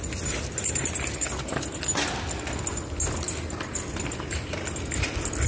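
A dog being walked on a chain leash, with scattered light taps and clicks of its steps and the leash.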